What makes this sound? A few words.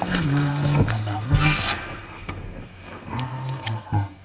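car engine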